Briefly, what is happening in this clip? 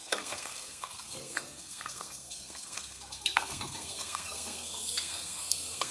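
Shell-on crab pieces and prawns being stirred by hand in a sizzling metal wok, the shells clattering and scraping against the pan.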